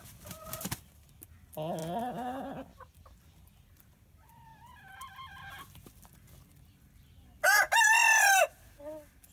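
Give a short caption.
Hens and roosters clucking and calling in short, scattered bursts.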